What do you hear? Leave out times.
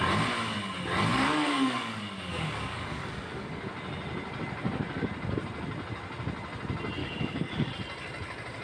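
Yamaha FZ V2's 149 cc air-cooled single-cylinder fuel-injected engine running steadily, blipped up and down on the throttle.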